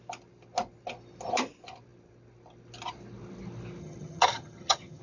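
Light, irregular clicks and taps of pencil and hands against the stainless steel panic bar while screw holes are marked: about nine, unevenly spaced, with the two sharpest a little before the end.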